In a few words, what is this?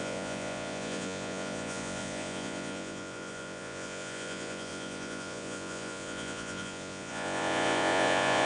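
leaf blower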